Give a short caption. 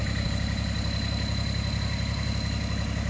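Kubota RTV 1100 utility vehicle's three-cylinder diesel engine idling steadily, with a thin, steady high whine alongside it.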